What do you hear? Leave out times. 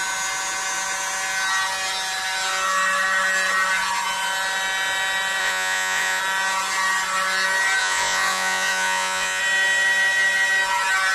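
Miniature hand-held battery leaf blower running with a steady, buzzing motor whine, blowing out acrylic paint in a Dutch pour. It grows louder and softer in stretches as it is worked over the paint.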